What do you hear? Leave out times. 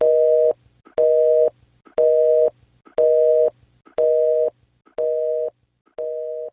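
Telephone busy signal.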